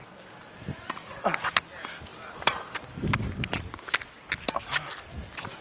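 Tennis ball being hit with rackets and bouncing on a hard court during a rally: a string of sharp pops at irregular intervals, with players grunting and a brief low rumble in the middle.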